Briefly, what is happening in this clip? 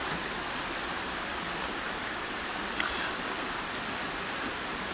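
Steady rushing outdoor background noise.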